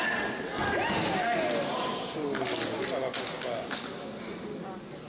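Shouted voices echoing in a large sports hall, with one loud rising-and-falling call about a second in, and several short knocks and thuds of judoka on the tatami mats during a throw.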